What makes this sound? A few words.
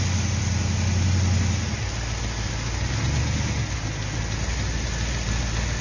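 engine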